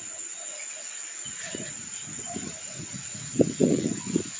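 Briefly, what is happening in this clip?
A steady, high-pitched insect drone goes on without a break.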